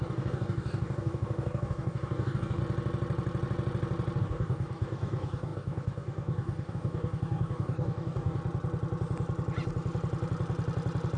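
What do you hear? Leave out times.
Realtree RT200 mini bike's 196cc single-cylinder four-stroke engine, with a custom-made exhaust, idling steadily at an even, rapid pulse.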